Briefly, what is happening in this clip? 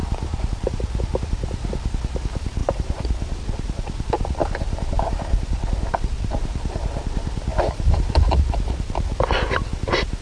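Scattered clicks, taps and short rubbing noises of a rubber mat being pressed into a plastic storage tray in a car's centre console, over a low steady rumble.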